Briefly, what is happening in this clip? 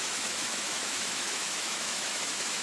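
Steady rush of water spilling down a small cascade in a stone-lined irrigation ditch, a bit noisy.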